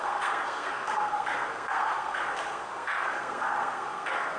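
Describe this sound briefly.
Table tennis ball being hit back and forth, sharp clicks of the ball off the paddles and the table in quick runs with short pauses between rallies. Many of the clicks carry a brief ring.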